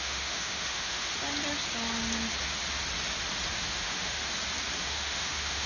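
Rain pouring down steadily in a thunderstorm, an even hiss with a low rumble underneath.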